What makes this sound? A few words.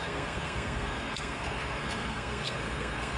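utensils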